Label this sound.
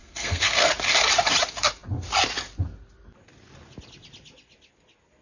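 water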